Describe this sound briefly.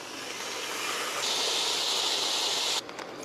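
Pork belly sizzling on the hot plates of an electric waffle maker.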